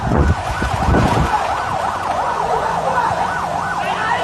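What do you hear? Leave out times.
Several emergency-vehicle sirens wailing at once, their rising and falling tones overlapping throughout.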